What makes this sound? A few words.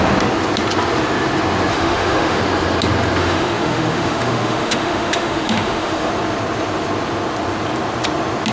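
kitchen utensils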